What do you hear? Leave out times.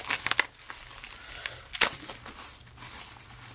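Plastic bubble wrap crinkling and crackling in the hands as a phone is unwrapped from it, with sharp snaps and a shipping-label sticker torn apart.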